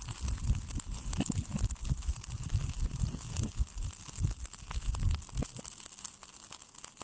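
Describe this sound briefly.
Water beads in a plastic cup worked close to the microphone, giving a dense crackly clicking and squishing with a heavy low rumble.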